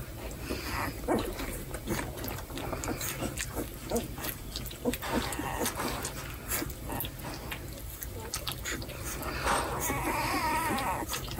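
Newborn Hovawart puppies suckling at their mother, a faint run of wet smacking and clicking sounds. A puppy whimpers with a wavering high cry for about two seconds, about nine and a half seconds in.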